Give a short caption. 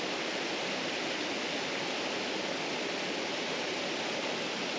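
Steady rush of white water from river rapids and a small waterfall, unchanging throughout.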